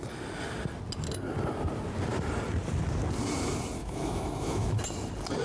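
Gloved hands fitting and tightening the drain plug into the base of a steel hydraulic filter bowl: a few light metal clicks and rubbing over a steady rushing noise.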